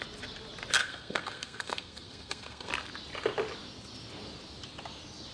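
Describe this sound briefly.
Irregular metallic clicks and taps of a spark plug socket on an extension bar being handled and turned in the plug wells as new spark plugs are screwed in.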